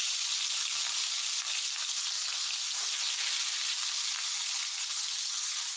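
Rui fish pieces sizzling steadily as they shallow-fry in hot mustard oil in a wok, with more pieces laid into the oil one by one.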